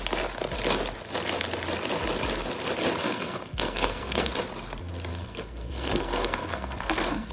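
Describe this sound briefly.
Plastic bags crinkling as hot Cheetos are poured from their snack bag into a zip-top plastic bag.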